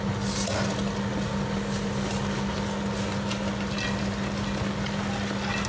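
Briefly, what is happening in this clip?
A pot of stew simmering in a pan under a steady low hum.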